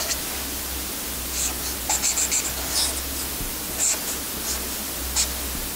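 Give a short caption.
Marker pen drawing on paper: faint, intermittent squeaks and scratches of the felt tip as short lines are drawn one after another.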